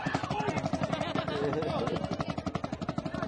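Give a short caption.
Marching band drumline playing fast, even strokes on snare drums, with voices and chatter mixed in.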